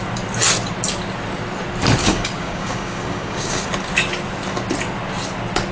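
Close-miked eating sounds of butter-grilled shrimp eaten by hand: irregular mouth smacks and small crunchy clicks, with a louder one about two seconds in, over a steady low hum.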